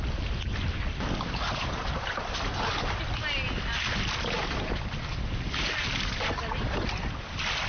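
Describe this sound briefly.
Wind buffeting the microphone over the rush of a shallow, rippling river, with a few sharp knocks and splashes.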